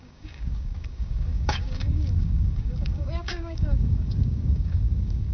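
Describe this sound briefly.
People's voices over a steady low rumble, with a couple of sharp clicks.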